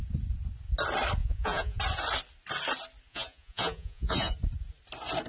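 Bricklayer's trowel scraping over ceramic hollow bricks and mortar while laying a course: about nine short scrapes, over a steady low rumble.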